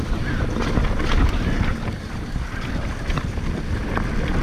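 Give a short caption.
Electric mountain bike ridden along a trail: wind rushing over the microphone, tyres rumbling on dirt and the bike rattling, with many short sharp knocks over bumps.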